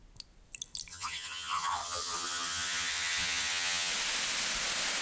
Remplissage d'un verre de cidre "la bolée de Paimpol", dégustation sur l'île d'Ouessant.
Les commentaires sont aussi les bienvenus :-)
Breton cider on the Ouessant Island in France.
Want to support this sound project?
Many many thanks
boisson, bretagne, breton, cider, cidre, drink, field-recording